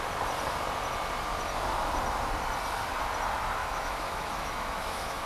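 Outdoor ambience: a steady even hiss with a scattering of faint, short high chirps.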